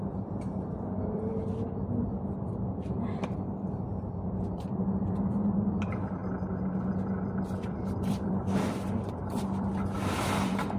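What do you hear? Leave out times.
Wire shopping cart being worked on by hand: scattered light metal clicks and knocks from its frame and casters.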